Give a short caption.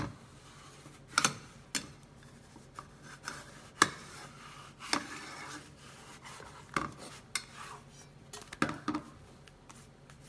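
Spatula scraping and tapping against a nonstick frying pan as it is worked under a pancake to lift it: about a dozen irregular clicks and knocks with short scrapes between them.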